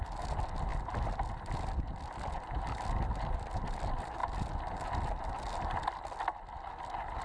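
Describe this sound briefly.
Steady wind noise buffeting the microphone, with bicycle tyres running on asphalt while riding along at speed.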